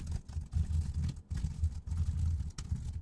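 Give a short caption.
Computer keyboard being typed on in fast runs of keystrokes, broken by short pauses.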